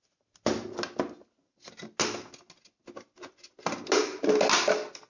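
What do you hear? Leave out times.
The hard plastic dust container of a Samsung SC8870 cyclone vacuum cleaner being taken apart by hand. There are several short bursts of clicking, knocking and scraping plastic as the lid and filter grille are unclipped and the cyclone cup is lifted out.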